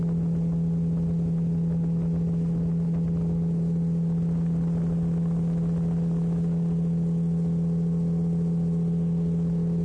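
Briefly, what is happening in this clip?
Small outboard motor pushing a boat at a steady cruising speed: one constant engine drone that does not change in pitch or loudness.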